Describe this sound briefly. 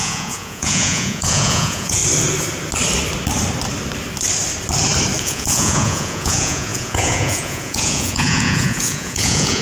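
A football being kicked and bouncing on a sports-hall floor.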